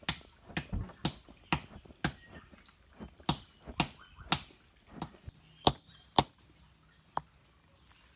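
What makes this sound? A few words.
knocking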